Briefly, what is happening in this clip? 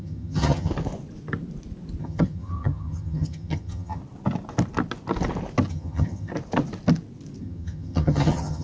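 Steller's jays landing on a table and pecking at and picking up peanuts in the shell: scattered taps, scrapes and knocks.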